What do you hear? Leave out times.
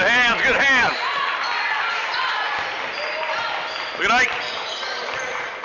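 Basketball game on a hardwood gym floor: a ball bouncing, indistinct voices of players and spectators echoing through the hall, and several sharp sneaker squeaks.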